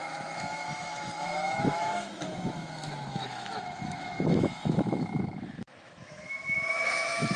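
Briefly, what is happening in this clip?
Electric go-kart's 5 kW brushless motor and chain drive whining, the pitch gliding up and down as the kart speeds up and slows, over a steady high-pitched controller tone.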